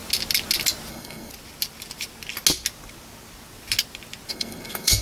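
Handheld lighter being clicked, with two sharp, loud clicks about two and a half seconds apart among lighter ticks and small clicks.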